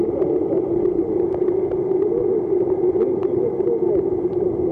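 Underwater sound inside a seawater tank, picked up through a submerged camera: a steady low hum with short burbling glides and scattered faint clicks.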